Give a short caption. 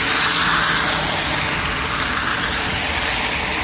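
City street traffic, with cars passing on a wide road.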